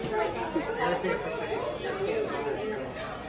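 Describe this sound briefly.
Chatter of many voices talking at once in a busy restaurant dining room, overlapping conversations with no single clear speaker.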